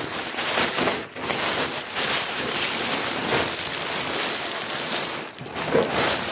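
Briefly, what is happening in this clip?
A plastic courier mailer bag is cut open with a utility knife and pulled apart, crinkling and rustling loudly and irregularly.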